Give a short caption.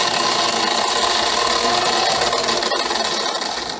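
A workshop machine's electric motor running steadily.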